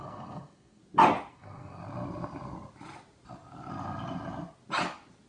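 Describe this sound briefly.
French Bulldog growling at length in a steady rumble, broken by three sharp barks.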